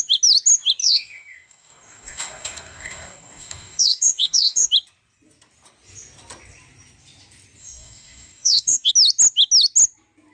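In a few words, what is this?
tit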